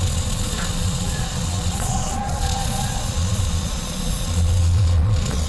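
A long, hard drag through a draw-activated e-cigarette, a faint steady airy hiss of breath being pulled in, followed by a louder breathy exhale of vapor about four and a half seconds in. The auto switch needs a hard, sustained draw to fire.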